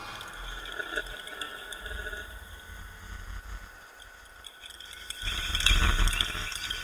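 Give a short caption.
Sparse ambient soundscape of scattered small clicks and drips over a faint hiss and a low rumble.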